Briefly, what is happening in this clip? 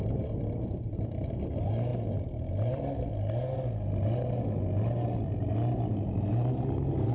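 A multirotor drone's motors and propellers humming loudly close to the microphone, with a steady high whine above. The low hum wavers up and down in pitch as the drone manoeuvres.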